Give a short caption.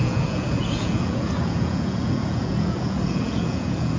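Steady low rumble of distant road traffic, with a few faint high chirps now and then.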